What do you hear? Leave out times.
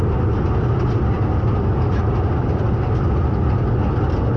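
Bizon Z056 combine harvester running while cutting triticale: engine and threshing machinery making a loud, continuous mechanical noise that holds steady throughout.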